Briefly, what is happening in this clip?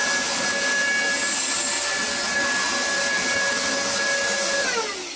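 Vacuum cleaner running with a steady whine as its hose is worked around the inside of an opened combi boiler. It stops, a series of knocks and clicks follows.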